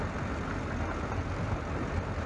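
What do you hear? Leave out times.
Steady low rumble of a vehicle moving along a road, with no change in pace.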